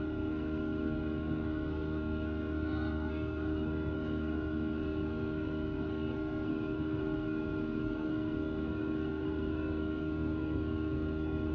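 Boeing 737-800's CFM56-7B jet engines heard from inside the passenger cabin during the climb: a steady drone of several held tones over a low rumble.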